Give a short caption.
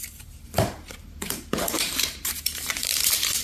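A trading-card booster pack's wrapper crinkling and tearing as it is pulled open by hand.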